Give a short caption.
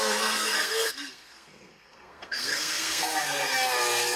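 Angle grinder with a thin cut-off disc cutting steel in a series of short bursts. The motor's pitch sags and recovers as the disc bites into the metal.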